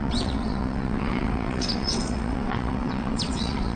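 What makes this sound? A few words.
bird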